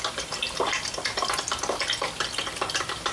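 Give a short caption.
UV ink pouring from an upturned plastic bottle into a UV printer's ink tank.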